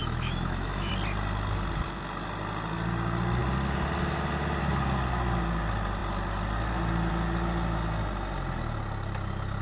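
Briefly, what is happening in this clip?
Kubota M6040SU tractor's diesel engine running under load while it pulls a rotary cultivator through a rice field, its pitch rising and falling several times.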